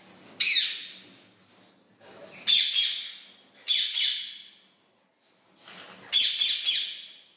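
Indian ringneck parakeet squawking: four loud, harsh calls spread over several seconds.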